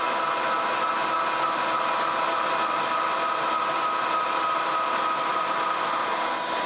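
American Pacemaker engine lathe taking a roughing cut on a steel disc with an Iscar CNMG carbide insert: the machine running with the hiss of the cut and a steady whine, which fades near the end.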